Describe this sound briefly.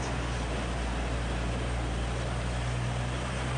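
Diesel engine of a Hino 500 truck towing a trailer, running as the rig drives up and past close by, with tyre and road noise.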